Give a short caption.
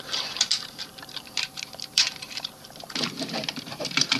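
Hard plastic parts of a Unite Warriors Computron combiner figure being handled and fitted together: irregular clicks, rattles and scrapes, with a few sharper snaps as pieces lock into place.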